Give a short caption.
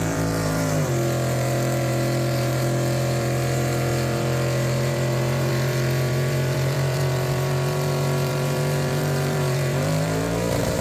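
A classic Chevrolet pickup's engine held at high revs through a long burnout, the rear tyre spinning on wet pavement.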